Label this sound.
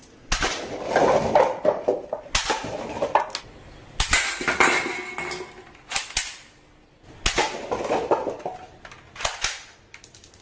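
toy gun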